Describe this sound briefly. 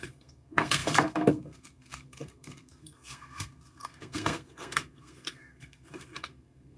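Hands twisting and joining stripped red copper wire on a switchboard: rustling and light clicks.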